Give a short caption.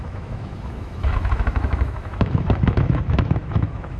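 Fireworks display: aerial shells bursting with a series of sharp bangs, a few standing out louder, mixed with stretches of rapid crackling from the stars.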